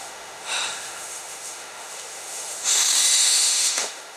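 A man exhaling heavily, a long breathy sigh about three seconds in that fades out over a second, after a faint short breath earlier on.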